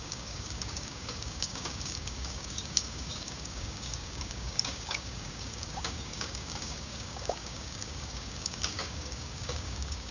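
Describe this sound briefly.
Rain falling on wet stone paving and shallow puddles: a steady patter made of many separate drop ticks.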